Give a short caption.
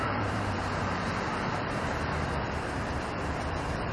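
Steady rumble of vehicle traffic.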